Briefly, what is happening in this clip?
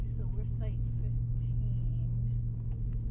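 Vehicle engine droning under load on an uphill climb, heard from inside the cab over steady road rumble.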